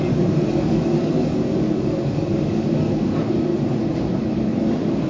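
Steady, loud low drone of a parked airliner's machinery, with a few unchanging hum tones running through it.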